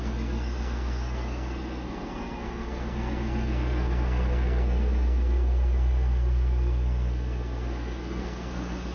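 Chevrolet Corvette C5's V8 engine idling steadily, growing louder through the middle and easing back near the end.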